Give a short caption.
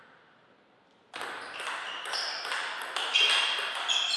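Table tennis ball clicking.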